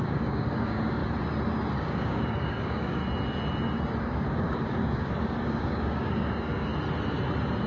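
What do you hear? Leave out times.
Low, steady rumble of the ro-ro ferry Botnia Seaways' engines as it turns in the harbour.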